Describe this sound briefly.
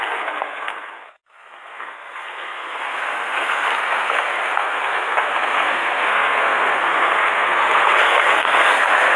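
Sea water washing over the shore rocks, a steady hiss of surf with a few small ticks.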